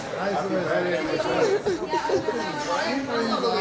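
A group of people chattering, several voices talking over one another at once.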